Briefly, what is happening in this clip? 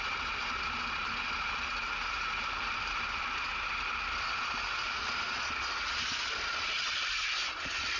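Drift trike coasting downhill on asphalt: a steady rolling roar from its hard plastic rear wheels on the road, with wind rumbling on the microphone.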